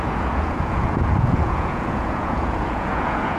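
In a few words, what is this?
ambient noise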